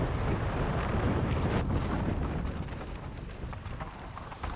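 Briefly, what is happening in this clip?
Wind buffeting the camera microphone of a mountain bike descending fast on a dry dirt trail, over the rumble of the knobbly tyres and short knocks and rattles from the bike on rough ground.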